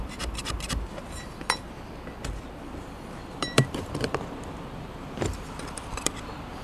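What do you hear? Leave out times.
Metal putty knife scraping and prying at old roof sealant around an RV roof vent's metal flange: a long run of small scrapes and sharp clicks.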